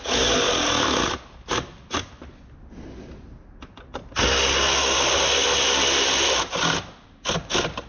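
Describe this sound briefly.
Power driver running in bursts as it turns fasteners.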